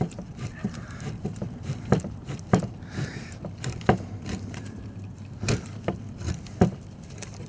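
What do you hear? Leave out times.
Manual hand-crank can opener cutting around the rim of a steel food can: a long run of small, uneven clicks as the crank is turned.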